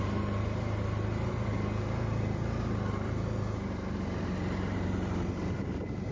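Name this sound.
vehicle engine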